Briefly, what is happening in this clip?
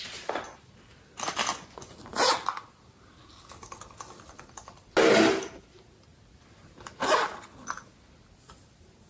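Sequins and glitter shaken out of small plastic bottles onto slime.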